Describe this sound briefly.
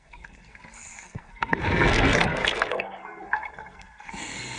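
Diver breathing underwater.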